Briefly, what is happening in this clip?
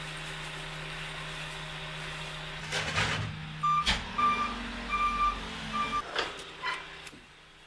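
Calf pellets rattling from a bucket into a metal feed trough in loud bursts, over a diesel engine idling with a steady hum.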